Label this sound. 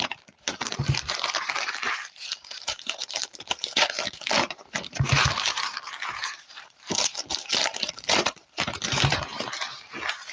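card pack wrapper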